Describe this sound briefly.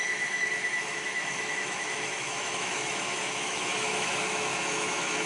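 CNC wood lathe turning a wooden spindle, its spinning stock and cutters running with a steady mechanical whirr of cutting.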